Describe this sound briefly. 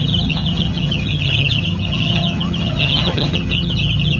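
Brood of ten-day-old chicks peeping, many short high chirps overlapping with no break, over a steady low hum.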